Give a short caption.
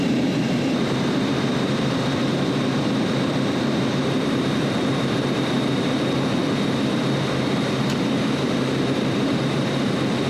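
Steady drone of refrigeration rack compressors and their fans running, with a thin high whine over it.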